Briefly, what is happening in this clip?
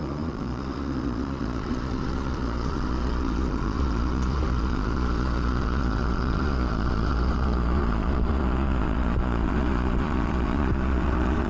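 Schwarze A7000 street sweeper truck running parked: its Cummins ISB diesel and sweeper machinery keep up a steady mechanical hum.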